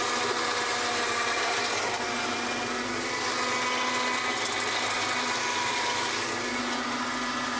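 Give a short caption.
New Holland tractor engine and a Hayes 2.4 m flail mower's spinning rotor running steadily while cutting long, thick grass, with a constant machine whine over the noise of the rotor and cut grass. The pitch holds even, so the machine is keeping up with the load of the long grass rather than bogging down.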